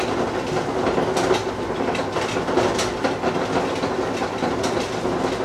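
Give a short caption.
Water boiling hard on the stove, giving off heavy steam: a steady rushing noise scattered with many small irregular ticks and clicks.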